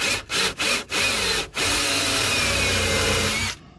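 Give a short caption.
Cordless drill turning a 7/8-inch hole saw with pilot bit into the plastic back panel of a side-by-side's cab. It runs steadily.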